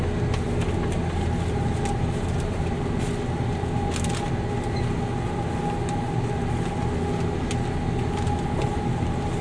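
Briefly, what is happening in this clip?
Cabin running sound of a JR 189 series motor car on the move: the MT54 traction motors and gears hum at a steady pitch over a continuous wheel and track rumble.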